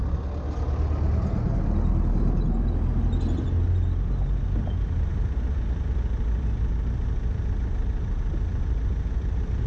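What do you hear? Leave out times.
Busy road traffic close by.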